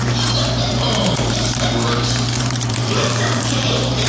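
Aluminium foil wrapped around a grilled fish crinkling and crackling as hands peel it open, in many small sharp crackles.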